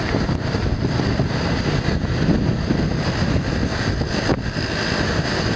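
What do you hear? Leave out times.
Wind buffeting the microphone during a ride on a small motor scooter, over the scooter's engine and the tyre and traffic noise of a busy town street.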